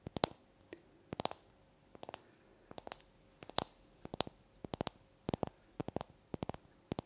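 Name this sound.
wood tapping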